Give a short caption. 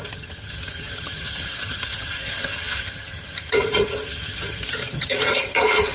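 Steak sizzling on a charcoal grill grate.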